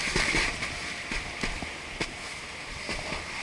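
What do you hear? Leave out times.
Snowboard sliding over packed, chopped-up snow.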